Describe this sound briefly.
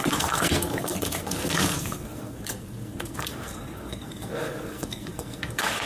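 Clatter of an enamel roasting pot and kitchen utensils as vegetables and seasonings are added to a soup.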